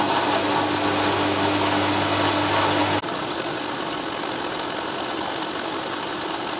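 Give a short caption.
Milling machine spindle running a small 1.8 mm slot drill through a metal mould plate, with a steady machining noise. It breaks off abruptly several times and is louder.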